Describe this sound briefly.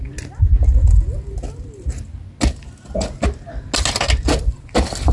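Footsteps crunching irregularly on gravel and loose stones, with a low rumble of wind on the microphone.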